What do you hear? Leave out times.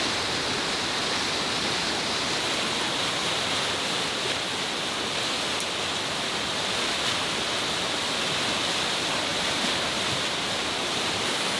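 Fast-flowing, swollen river, a steady rush of water.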